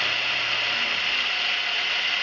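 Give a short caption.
4-axis CNC mill's end mill cutting along a metal bar held in a vise, with a steady cutting noise as chips fly off.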